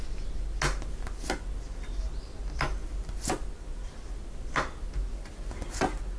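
Tarot cards being handled and laid down on a table: a series of sharp, separate clicks, irregularly spaced about a second apart.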